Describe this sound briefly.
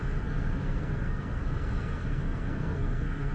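Steady low background rumble.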